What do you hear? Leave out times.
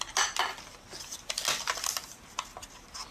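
Light, irregular clicking and tapping while kimbap is assembled: chopsticks and fingers placing fillings on rice on a bamboo rolling mat, and the mat's slats knocking as it is handled. The taps come in scattered clusters.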